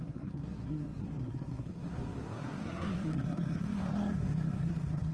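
Small single-cylinder engine of a Honda three-wheeler (ATC) running, growing louder as it rides close past, then cutting off abruptly near the end.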